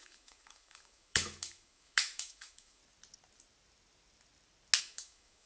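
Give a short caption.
Homemade cardboard airgun's mechanism snapping as it is worked by hand.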